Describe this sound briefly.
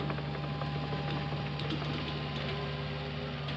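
Hitachi Zaxis 48U mini excavator's diesel engine running steadily under work, with a thin hydraulic whine and scattered clanks and squeaks from the arm and tracks as the machine moves.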